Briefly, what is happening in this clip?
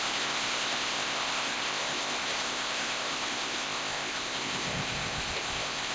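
Small waterfall spilling over boulders into a rocky stream: a steady, even rush of splashing water.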